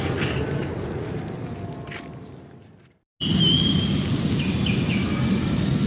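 Rural outdoor ambience that fades out to a moment of dead silence about two and a half seconds in, then returns with a few short high chirps about three and a half and four and a half seconds in.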